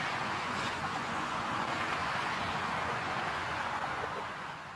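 Steady rush of highway traffic, cars passing at speed on a multi-lane road, easing off slightly near the end.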